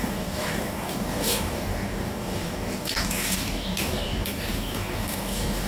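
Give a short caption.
Wet squelches and small clicks of cooked rice being mashed and mixed by hand with thin lentil dal and mashed potato on a steel plate. The sounds come irregularly, with a handful of sharper clicks standing out.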